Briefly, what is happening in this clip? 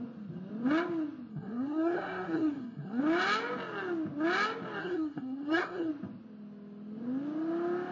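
Lexus LFA's V10 free-revving while parked.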